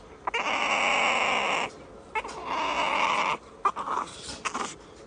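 A puppy whining and crying in a string of long, drawn-out cries, the first one falling in pitch.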